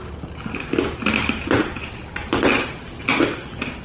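Granola clusters and an almond being chewed: a string of irregular crisp crunches, a few seconds apart to a few per second.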